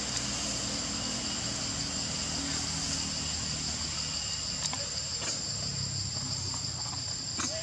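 Steady high-pitched insect drone running throughout, over a low hum and a few faint clicks.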